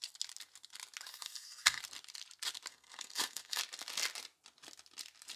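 Foil booster-pack wrapper of Pokémon trading cards being torn open and crinkled by hand: a run of crackling rustles with one sharp rip about one and a half seconds in, dying down near the end.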